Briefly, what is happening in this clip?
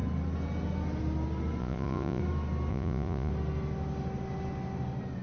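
Scania L94UB bus heard from inside the saloon: the diesel engine runs at a low, steady idle hum.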